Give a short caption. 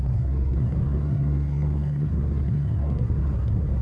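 CF Moto side-by-side engine running steadily under way on a dirt road, with a low drone throughout.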